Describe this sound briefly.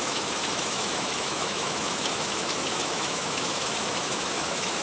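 Steady rain falling: a dense, even hiss that holds at one level throughout, with no thunder.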